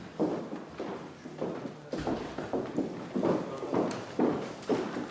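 Footsteps of hard-soled shoes on a hard floor, a brisk walking pace of about two steps a second.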